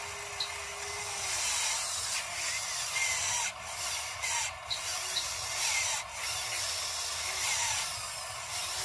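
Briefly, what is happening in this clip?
Huina 580 RC excavator's electric motors whining in on-and-off spells as the boom and bucket work, the pitch sagging and shifting under load, with scraping from the bucket in loose soil.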